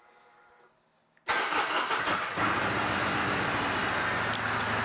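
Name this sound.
motorcycle engine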